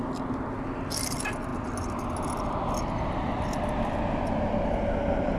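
Light metallic jingling and clicking of a buzzbait's blade and hooks as a small bass is handled and unhooked, strongest about half a second in, over a steady rush of wind on the microphone.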